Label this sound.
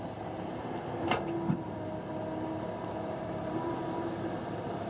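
excavator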